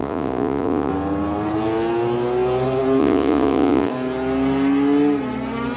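KTM RC16 MotoGP bike's V4 screamer engine accelerating hard, its pitch climbing through a gear. The pitch drops sharply at an upshift about four seconds in and again about a second later, then the engine runs at steadier revs.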